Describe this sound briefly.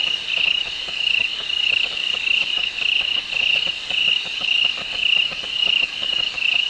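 Night insects chirping.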